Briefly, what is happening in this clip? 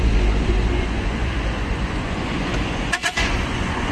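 Minibus and truck engines pulling hard at full throttle as they climb a steep mountain road past close by, heard in several short cuts.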